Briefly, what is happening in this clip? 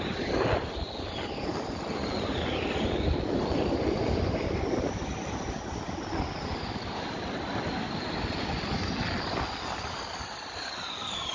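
Snow tube sliding fast down a groomed corduroy snow lane.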